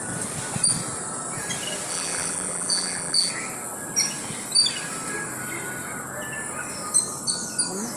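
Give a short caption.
Birds chirping: a dozen or so short, sharp high calls at irregular intervals.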